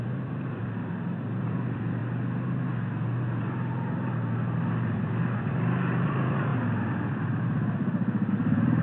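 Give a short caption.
A motor vehicle's engine running, growing gradually louder as it comes closer.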